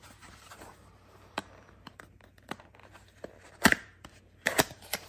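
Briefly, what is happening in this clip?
Cardboard packaging and wrapping of a dash cam rustling and crinkling as hands open a small box insert, with many sharp clicks and knocks from handling the parts.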